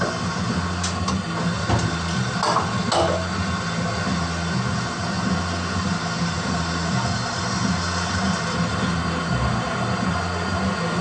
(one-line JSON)
{"title": "Rte des Bruyères, Longuenesse, France - Longuenesse - Pas-de-Calais - Centre de Détention", "date": "2022-05-12 12:05:00", "description": "Longuenesse - Pas-de-Calais\nCentre de Détention\nintérieur cellule", "latitude": "50.73", "longitude": "2.25", "altitude": "71", "timezone": "Europe/Paris"}